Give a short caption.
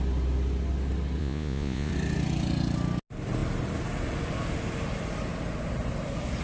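Diesel truck engines labouring up a steep hill, a heavy low engine note whose pitch rises and falls.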